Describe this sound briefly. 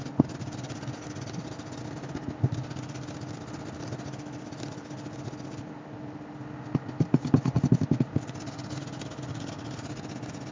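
Mezzaluna rocking knife chopping onion and carrot for a soffritto on a round wooden board: bursts of quick knocks and scrapes of the blade on the wood, with pauses between them, over a steady low hum.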